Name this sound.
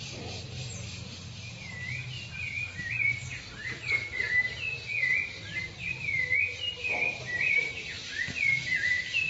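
bird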